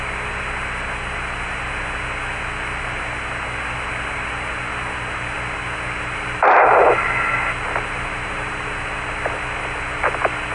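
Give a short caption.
Apollo lunar-surface radio downlink carrying an open channel: a steady hiss with faint hum and a thin high tone.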